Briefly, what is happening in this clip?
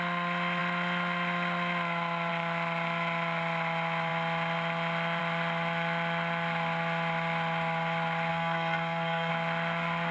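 ASP 61 two-stroke glow model-aircraft engine running steadily in flight, heard up close from on board the plane.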